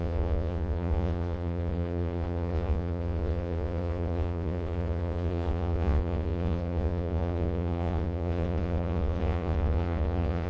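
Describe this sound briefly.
Car driving at a steady speed.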